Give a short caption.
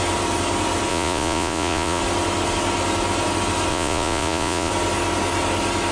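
Vapor blasting gun with a 3D-printed plastic nozzle spraying a water and glass-bead slurry with compressed air onto a metal part, a steady hiss over a steady machine hum.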